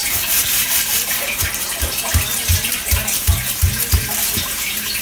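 Slime squelching as it is pressed and rolled under the palms on a table: a run of about nine soft, wet pops, roughly three a second, starting about a second in.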